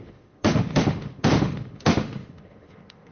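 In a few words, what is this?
fireworks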